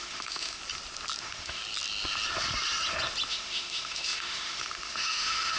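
Spinning reel being cranked in intervals to bring in a hooked fish, a faint whirring that comes and goes, with scattered light ticks and taps.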